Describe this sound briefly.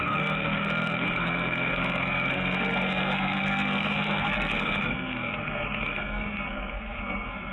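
A dirt-track Crate Sportsman race car's engine, heard from inside the cockpit, under racing power.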